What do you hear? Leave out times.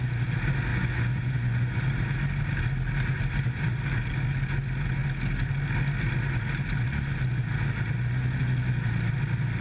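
Dirt-track microstock race car's engine running hard under load, heard from inside the cockpit. Its steady low note rises and falls slightly, with road and wind noise over it.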